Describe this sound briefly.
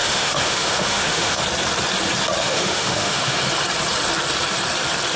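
Raw chicken pieces sizzling in hot olive oil in a frying pan: a steady frying hiss that starts as the meat goes into the oil.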